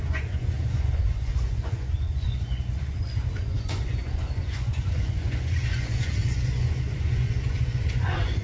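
Steady low rumble of outdoor street noise, with faint voices now and then.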